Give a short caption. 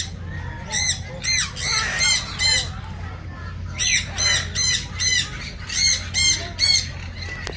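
Meyer's parrot calling.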